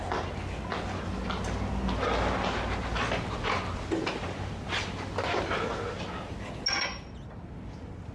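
Footsteps and light clicks and rustles as a cigarette pack is handled, then a sharp strike about seven seconds in as a cigarette is lit.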